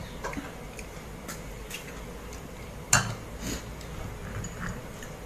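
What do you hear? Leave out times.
Eating by hand: irregular soft clicks and smacks of chewing and of fingers mixing rice on a steel plate, a few of them sharper, over a low steady hiss.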